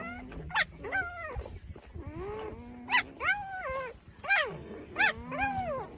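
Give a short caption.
A litter of three-day-old Anatolian Shepherd/Great Pyrenees mix puppies whining and squealing as they nurse: many short, high cries that rise and fall, several overlapping, with sharper squeals now and then.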